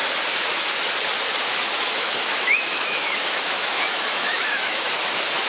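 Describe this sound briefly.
Whitewater of Khone Phapheng Falls on the Mekong River rushing over rock ledges: a loud, steady, even rush of falling and churning water.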